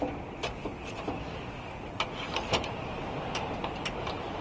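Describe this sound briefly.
Small wood-burning stove being loaded by hand: irregular sharp clicks and crackles of wood pieces in the firebox, in loose clusters, over a steady rushing hiss.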